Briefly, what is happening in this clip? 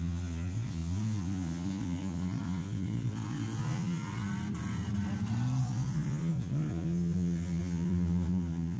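Several demolition derby cars' engines revving, their pitch rising and falling over one another.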